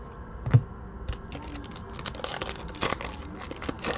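A foil-wrapped Prizm trading-card pack being torn open and crinkled as the cards are slid out, a dense run of crackling that starts about a second in. It is preceded by a single sharp knock with a low thud, the loudest sound.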